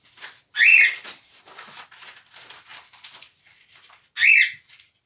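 Paper and envelopes rustling as greeting cards are handled. Two short, loud, hissy sounds come about half a second in and again near the end.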